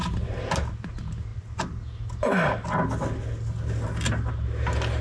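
Small metallic clicks and ticks of snap-ring pliers working a snap ring inside the GM 10-bolt differential carrier, over a steady low hum. About two and a half seconds in there is a short falling vocal grunt.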